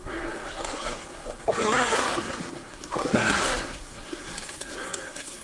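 Water splashing in three short bursts over the steady rush of a trout stream.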